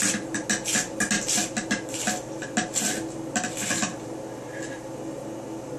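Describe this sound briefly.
A cleaning rod with a paper-towel mop worked in the chamber of an AR-15 (M4-type) upper receiver: rapid, irregular metallic clicking and scraping.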